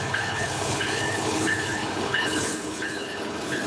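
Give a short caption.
Union Pacific freight train's lead diesel locomotives passing close by, wheels running on the rails.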